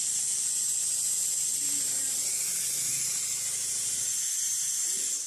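Automatic sewing machine stitching a quilted upholstery panel: a steady high hiss over a fast, even needle rhythm. The sound drops away near the end.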